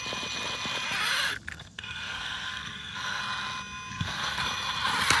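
Axial Ryft RC rock bouncer's Castle electric motor and drivetrain whining as it crawls up a rock, the whine cutting out briefly twice as the throttle is eased off. A few sharp knocks of tires and chassis against the rock.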